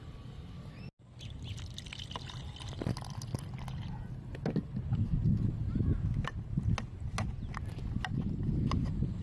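Water sloshing and trickling in a coconut-shell bowl as soaked fruit is worked by hand and stirred. From about halfway on come about seven sharp clicks of a coconut-shell ladle knocking against the bowl.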